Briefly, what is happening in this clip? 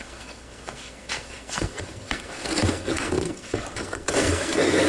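A folding knife slicing through the packing tape of a cardboard shipping box, with cardboard scraping and rustling and clicks as the box is gripped and turned.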